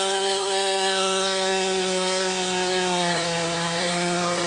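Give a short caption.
Stihl two-stroke chainsaw at full throttle cutting into a fresh pine log, its pitch dipping again and again as the chain bogs in the wood.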